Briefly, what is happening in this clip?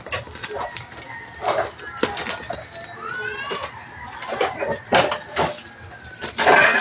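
Birds calling.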